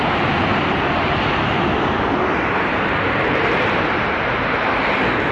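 Steady, even roar of a large gas fire burning from a ruptured gas pipeline.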